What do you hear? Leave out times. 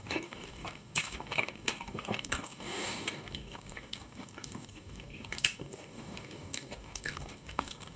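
Close-miked chewing and biting of large steamed meat dumplings (manti): wet mouth sounds and frequent short smacks.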